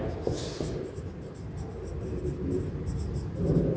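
A marker writing on a whiteboard: a quick, faint series of short scratching strokes as a word is written.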